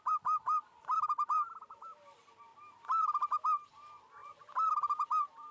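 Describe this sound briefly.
Zebra dove (perkutut) cooing.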